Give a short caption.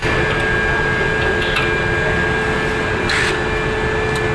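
Handling noise from working on forklift clutch linkage parts: rustles and light taps.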